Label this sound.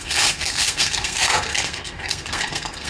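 card pack wrapper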